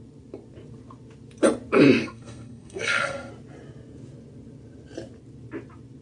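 A man's throat noises as he drinks hot apple cider vinegar water: two short, harsh sounds about one and a half seconds in, then a breathy exhale about a second later, a reaction to the sour taste. A few faint clicks follow.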